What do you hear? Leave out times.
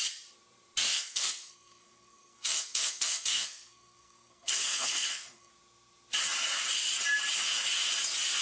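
Compressed air hissing from a blow gun on a coiled air hose, blowing out the passages of a Briggs & Stratton twin-cylinder engine's carburetor to clean it. Three long blasts come first.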